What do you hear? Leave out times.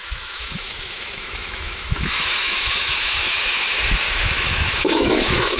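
Rabbit meat frying in a pan with onion and tomato.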